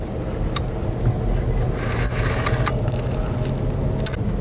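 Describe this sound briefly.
Road traffic and vehicle engines running with a steady low rumble.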